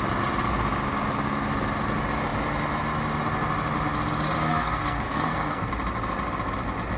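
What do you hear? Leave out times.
Vespa scooter's small engine running at road speed, heard from the scooter itself, with steady wind and road noise.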